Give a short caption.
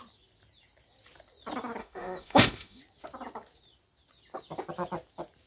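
A flock of free-range hens and roosters clucking on and off.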